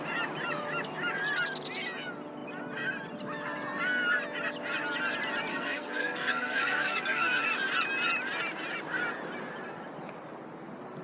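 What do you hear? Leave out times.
A flock of birds calling over one another.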